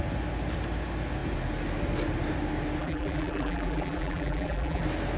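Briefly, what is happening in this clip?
Steady machine hum with a low rumble and a faint steady tone.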